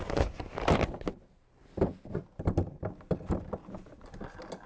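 A Mid-West 835 backflow test gauge being seated back into its hard plastic case: a string of irregular knocks and clicks as the gauge and its metal mounting clips go into the case, with a short lull about one and a half seconds in.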